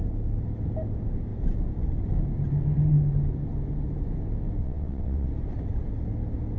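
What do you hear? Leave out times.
Vehicle driving on a wet road: a steady low rumble of engine and tyres.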